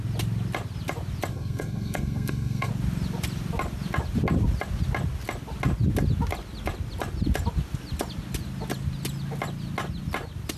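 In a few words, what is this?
knife chopping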